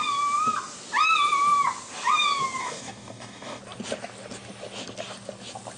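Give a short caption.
Newborn American Staffordshire Terrier puppy crying.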